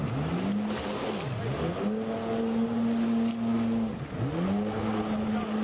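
Yamaha jet ski engine revving and easing off over and over as it turns, its pitch dropping and climbing back about four times, over the rush of water spray.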